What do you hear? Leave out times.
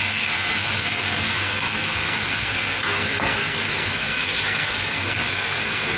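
Onion and vegetable broth sizzling steadily in a frying pan.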